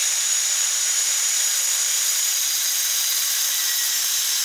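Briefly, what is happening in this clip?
Ozito angle grinder with a diamond blade cutting into a clay brick: a steady high-pitched whine over a gritty grinding noise.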